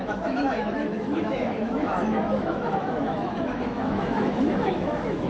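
Café hubbub: many overlapping conversations at once, a steady babble with no single voice standing out.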